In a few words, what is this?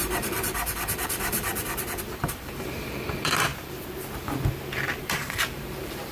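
pencil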